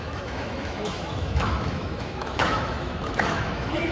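Squash ball being hit in a rally: three sharp knocks about a second apart, over background chatter.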